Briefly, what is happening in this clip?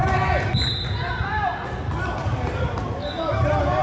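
Indoor basketball game on a hardwood court: a ball being dribbled, sneakers squeaking on the floor, and players and spectators calling out.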